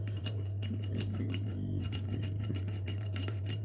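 Steady low hum with scattered light clicks and ticks, and a brief faint murmur about halfway through.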